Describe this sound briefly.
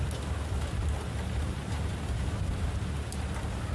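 Strong wind buffeting a phone microphone in a desert dust storm: a heavy, fluttering rumble with a steady hiss above it. Faint higher calls come through now and then.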